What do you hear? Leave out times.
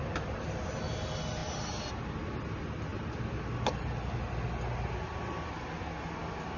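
Steady low rumble of a vehicle in motion.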